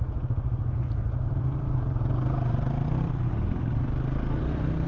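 Motorcycle engines idling with an even low pulsing, then pulling away from a stop about two seconds in.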